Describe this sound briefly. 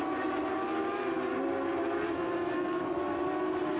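Engines of several modlite dirt-track race cars running on the track: a steady drone of overlapping engine notes that drift slightly up and down in pitch.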